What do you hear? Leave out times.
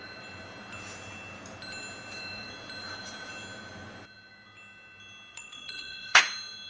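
Wind chimes tinkling, with many overlapping ringing tones over a low steady hum.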